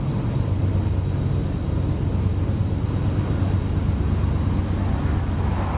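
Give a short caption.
A heavy CSX manifest freight train's tank cars and covered hoppers rolling past, a steady low rumble of steel wheels on rail. A mid-train diesel locomotive is moving away just as it begins.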